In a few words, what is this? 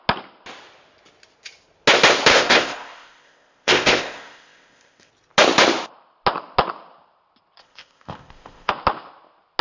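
pistol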